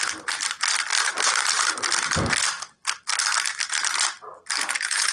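Cubicle GTS3-series 3x3 speedcube being turned very fast in a timed solve: a rapid, dense clatter of plastic pieces clicking, with two short breaks about three and four and a half seconds in.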